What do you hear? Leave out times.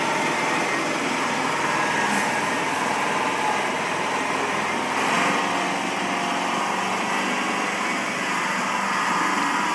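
Tatra dump truck's diesel engine running steadily under load as the truck wades through icy floodwater, with water rushing and churning around the wheels.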